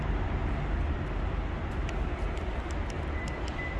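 Steady low rumbling background noise of a concrete parking garage, with a few faint light clicks through the middle.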